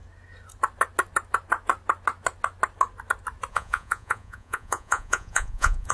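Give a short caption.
Rapid tongue clicking close into the microphone.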